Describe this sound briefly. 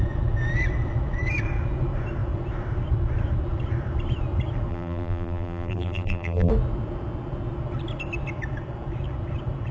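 Steady low wind rumble on an outdoor microphone.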